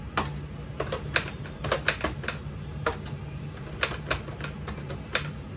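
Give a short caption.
Keys of a built Lego Ideas typewriter being pressed.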